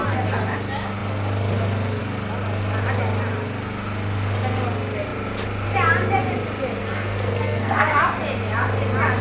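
Semi-automatic hydraulic paper plate making machine running: a steady low hum from its motor and pump that swells and eases slowly. Brief women's voices come in during the second half.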